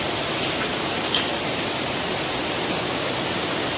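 Steady hiss with a couple of faint clicks about a second in.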